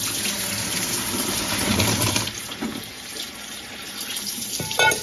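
Hot pasta cooking water pouring from a tipped pot into a stainless steel sink while the tap runs, swelling louder about two seconds in. About five seconds in, a single sharp clank rings out.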